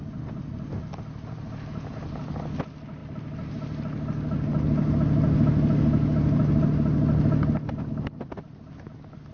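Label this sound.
boat engine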